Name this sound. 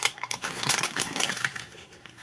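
candy wrapper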